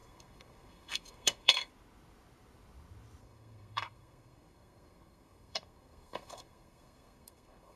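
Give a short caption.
Irregular sharp clicks and clinks of small resin-and-metal-shaving orgonite pieces being picked up, knocked together and set down on a copper sheet, with quiet between them.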